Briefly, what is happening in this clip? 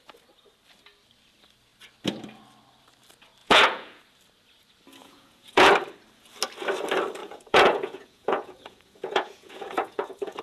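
Split firewood being dropped and stacked in a steel fire pan: a few loud, sharp clunks with a brief metallic ring, a run of lighter wooden clattering.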